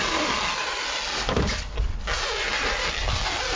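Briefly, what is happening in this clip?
Clear plastic stretch-wrap film being pulled off a hand-held roll and stretched over a car body.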